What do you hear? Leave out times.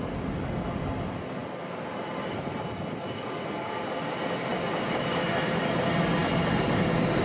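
LNER Azuma (Class 800) high-speed train passing through at speed.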